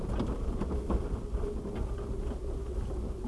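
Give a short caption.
2001 Jeep Wrangler TJ crawling over a rocky dirt trail, heard from inside the cabin: a steady low engine and tyre rumble with scattered knocks and rattles as the wheels go over stones.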